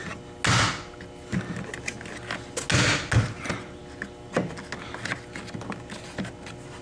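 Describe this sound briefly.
Hands pressing and knocking a new plastic windshield cowl on a BMW E36 M3 down onto its push-in fasteners: irregular clusters of thunks and taps, a few very sharp, as the clips are worked into their holes.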